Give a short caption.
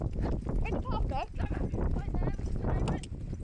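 Hoofbeats of a ridden pony on grass, a continual run of dull thuds as it moves along with other horses.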